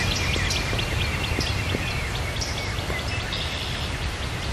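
Birds chirping outdoors, a run of short high chirps repeating several times a second with a few short falling notes, over a steady low rumble.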